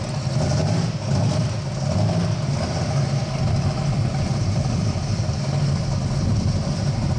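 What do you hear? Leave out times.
Twin-turbo V8 drag-racing Mustang idling loudly and steadily.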